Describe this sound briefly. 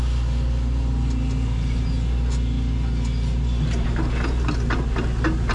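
Excavator's diesel engine running steadily at working revs, heard from inside the cab.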